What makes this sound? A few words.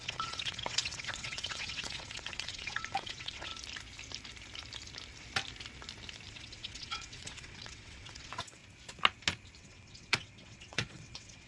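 frying oil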